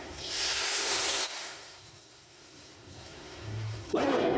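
World Class Fireworks 'Lite Em Up' skyrocket launching with a hiss that lasts about a second, then bursting in the air with a loud bang about four seconds in that fades away over about a second.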